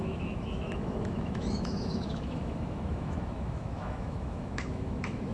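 Open-air ambience with a steady low rumble and birds chirping during the first half. In the last second and a half comes a quick series of sharp clicks.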